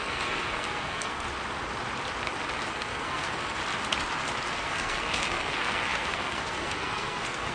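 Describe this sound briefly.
Steady rain falling on a sheet-metal roof: an even hiss of many drops, with scattered sharper single taps and a low rumble underneath.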